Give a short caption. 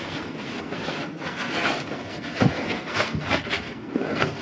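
Irregular clicks, taps and rustling of a thermostat housing and its parts being handled and fitted together by hand.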